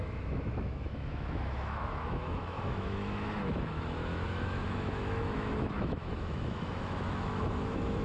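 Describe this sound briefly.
Motorcycle running at motorway speed, its engine droning steadily under wind rushing over the microphone, with engine tones that glide up and down as traffic is passed.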